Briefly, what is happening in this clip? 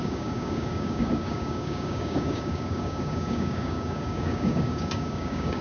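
Cabin noise inside a Taiwan Railways Tze-Chiang push-pull express car on the move: a steady low rumble of the running train with a constant faint high tone.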